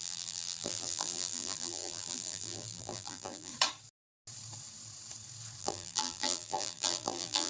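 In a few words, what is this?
frying food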